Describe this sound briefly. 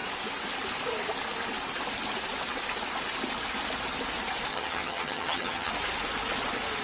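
Small stream pouring over rocks in a short cascade: a steady rush of water that holds even throughout.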